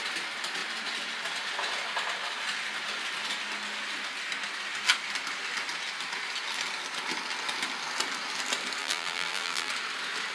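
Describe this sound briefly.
Model train running on layout track: a steady metallic clatter of wheels rolling over the rails, dotted with many small sharp clicks at the rail joints.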